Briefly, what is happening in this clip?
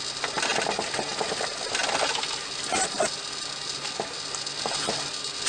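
Steel wool and cloth rubbing on a polished steel axe head, in scattered scratchy strokes.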